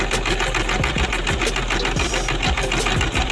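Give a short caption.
Portable sewing machine running steadily at speed, its needle making a rapid, even clatter as it sews a zigzag stitch.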